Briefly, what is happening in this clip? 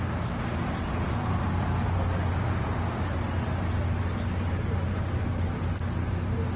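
A steady, high-pitched insect trill over a low background rumble, with a few faint clicks.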